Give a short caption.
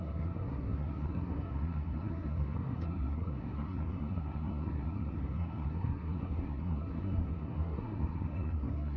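Steady cabin roar of an Airbus A319-111 in the climb, heard from a window seat beside the wing: its CFM56 jet engines and the rushing airflow, with a few faint steady whining tones above the roar.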